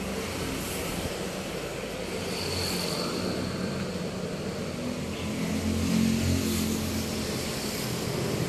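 A motor vehicle's engine running nearby, a steady low rumble that grows louder from about two seconds in and is loudest around six seconds in.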